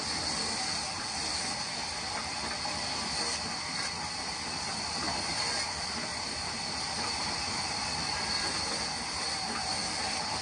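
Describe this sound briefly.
Sawmill vertical band saw running and ripping logs into planks: a steady mechanical whir of the machine with a strong high hiss from the blade cutting through the wood.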